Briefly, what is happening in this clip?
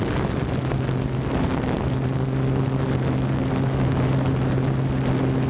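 FPV drone's electric motors and propellers running steadily: a constant hum with overtones over a rushing hiss of air on the microphone.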